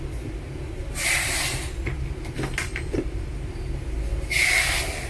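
Parts of a disassembled Total 850 W impact drill being handled: a few light clicks and knocks of plastic and metal parts, and two short hissing sounds about three seconds apart, over a low steady hum.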